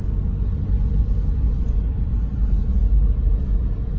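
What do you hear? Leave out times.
A car in motion: a steady low rumble of road and engine noise.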